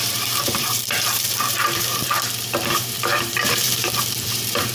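Minced garlic sizzling in hot olive oil in a nonstick pot, with a wooden spatula stirring it, knocking and scraping against the pot at irregular intervals.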